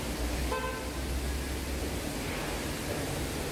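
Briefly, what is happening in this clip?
Steady loud rushing noise of car-wash equipment and water in a tiled wash bay.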